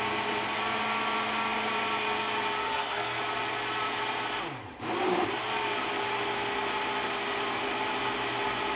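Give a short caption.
Countertop blender running, blending a creamy mousse mixture of yogurt, condensed milk and cream.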